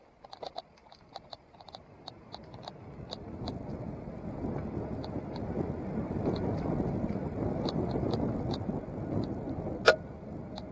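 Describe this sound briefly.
Mountain bike riding over a rough track.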